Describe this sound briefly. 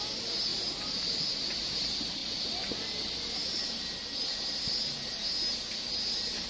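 Steady outdoor ambience beside a spring-fed pond: an even, high hiss with a faint pulsing edge, and faint distant voices.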